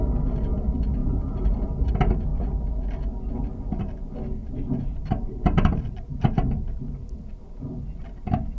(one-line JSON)
{"title": "Culliford Tree Barrows, Dorset, UK - wire fence", "date": "2015-10-01 11:45:00", "description": "Part of the Sounds of the Neolithic SDRLP project funded by The Heritage Lottery Fund and WDDC.", "latitude": "50.67", "longitude": "-2.43", "altitude": "146", "timezone": "Europe/London"}